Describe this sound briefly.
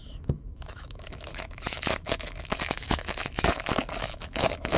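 Wrapper of a 2021 Bowman baseball card pack being torn open and crinkled.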